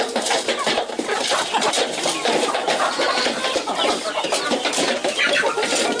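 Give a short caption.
Flock of domestic chickens clucking and squawking as they crowd in to eat freshly spread feed.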